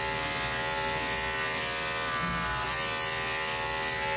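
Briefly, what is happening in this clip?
Corded electric dog-grooming clippers running steadily with an even buzz as they shave a dog's coat, with a few faint clicks.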